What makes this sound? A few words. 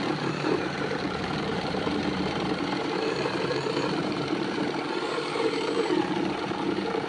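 jigsaw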